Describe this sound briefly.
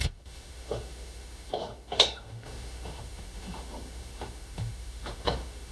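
An angle grinder's cutoff wheel cutting through brass drain tubing held in a vise.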